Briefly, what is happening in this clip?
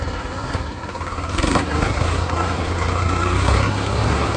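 Sonalika DI 50 three-cylinder diesel tractor engine running steadily.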